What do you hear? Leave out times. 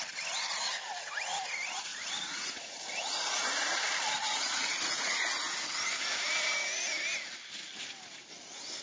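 Radio-controlled off-road buggy driving on snow, its small motor running with a high, sliding whine as the throttle goes up and down.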